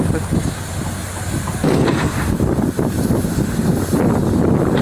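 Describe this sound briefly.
Construction-site noise.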